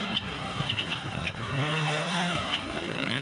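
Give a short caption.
Rally car engine revving hard up and down through gear changes on a gravel stage, with several sharp cracks.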